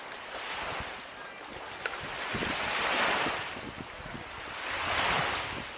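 Small sea waves washing onto a sandy beach, with two louder swells of wash about two seconds apart. Wind buffets the microphone underneath.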